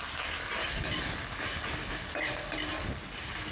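A flat metal spatula stirring and scraping spice paste that sizzles in hot mustard oil in an aluminium wok, the masala being fried down. Irregular scrapes of the spatula against the pan over a steady sizzle.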